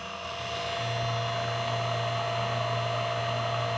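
Mini mill converted to CNC, its spindle running a quarter-inch carbide two-flute end mill through a wooden block while the stepper-driven table feeds. It is a steady machine sound, and a low hum joins about a second in.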